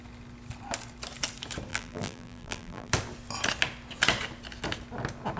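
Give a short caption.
Light irregular clicks and taps of a plastic trim piece and painter's tape being pressed and handled against a car's lower door panel.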